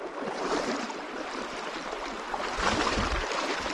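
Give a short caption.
Shallow river running over stones and gravel, a steady rush of water.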